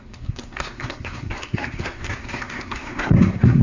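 Audience applauding, a dense patter of hand claps starting just after the talk ends, with two loud low thumps near the end.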